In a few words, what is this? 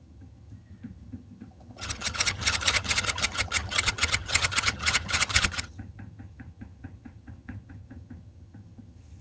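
egg cracking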